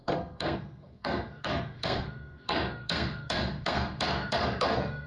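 Hammer driving nails through a wooden brace into a wooden door frame: about a dozen sharp blows in two quick runs with a short pause about two seconds in, the later blows leaving a faint ring.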